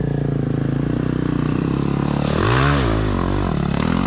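Honda CRF450RL single-cylinder four-stroke motorcycle engine pulling up a muddy hill under load. The engine holds steady revs, then about two and a half seconds in it revs up and drops back a few times.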